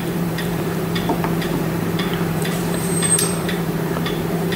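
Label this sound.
ticking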